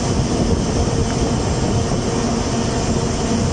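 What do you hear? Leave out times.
Steady engine hum and road noise of a moving vehicle, heard from on board.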